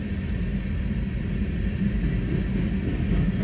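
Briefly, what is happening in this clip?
Empty coal cars of a freight train rolling past.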